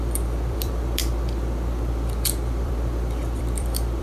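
A handful of faint, sharp metallic clicks, irregularly spaced with a quick run of them near the end, as a small speargun trigger mechanism is handled and worked with a thin metal rod.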